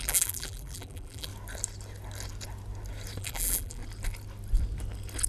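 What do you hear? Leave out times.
A person eating Indomie goreng fried instant noodles close to the microphone: chewing and wet mouth sounds, with many short crunches and clicks. A steady low hum runs underneath.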